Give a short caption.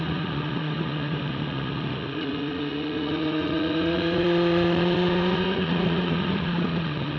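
Sport motorcycle engine at racing speed, heard from the bike itself, with wind rush.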